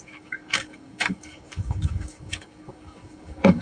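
Scattered small clicks and taps from a plastic acrylic-paint bottle and its cap being handled, with the sharpest click about three and a half seconds in.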